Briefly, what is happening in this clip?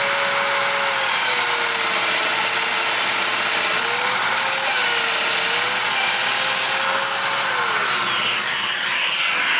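Festool Domino joiner running with its dust extractor, a steady high motor whine over the rush of suction.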